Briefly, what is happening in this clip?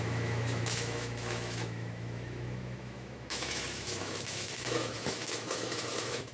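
Stick arc welding.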